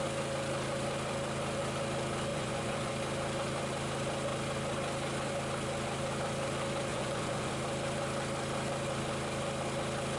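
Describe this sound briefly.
Champion Dual Fuel 3400-watt inverter generator running steadily at a constant speed, a continuous engine hum with a strong mid-pitched tone over it.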